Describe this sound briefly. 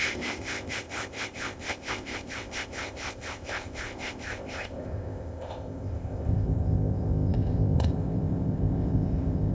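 Wooden hand-drill spindle spun back and forth between the palms in the notch of a wooden hearth board: a rasping, rhythmic wood-on-wood friction at a fast, even pace, grinding out the dust that builds an ember.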